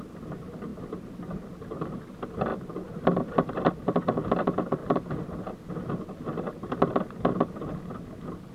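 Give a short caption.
Jeep YJ crawling up a rough rocky trail: the engine runs steadily under a constant drone.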